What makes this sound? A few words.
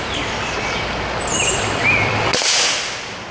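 air rifle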